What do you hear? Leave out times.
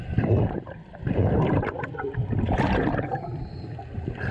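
Scuba diver breathing underwater.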